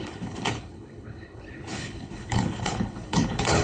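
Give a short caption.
Wire whisk beating eggs, sugar and melted butter in a glass bowl, the tines clicking rapidly against the glass.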